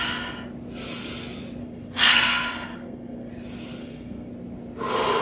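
A woman breathing slowly and deeply, in through the nose and out through the mouth: three loud breathy exhales about two and a half seconds apart, with quieter inhales between them.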